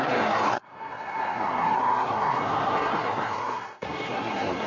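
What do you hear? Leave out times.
Cars passing at speed one after another, among them classic open sports cars. Each engine swells as it approaches and falls away as it passes.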